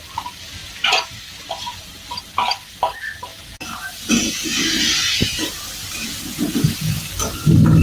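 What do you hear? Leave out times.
Metal spatula stirring vegetables in an aluminium kadai.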